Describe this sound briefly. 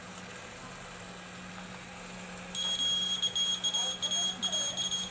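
Piezo buzzer of a homemade seismograph sounding its earthquake alarm, a steady high-pitched beep.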